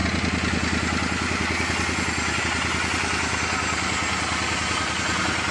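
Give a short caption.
Triumph Bonneville T100's liquid-cooled 900 cc parallel-twin engine idling steadily after a start, breathing through the stock Triumph Scrambler 900 twin high-level silencers, a factory exhaust with a mild, not very loud note.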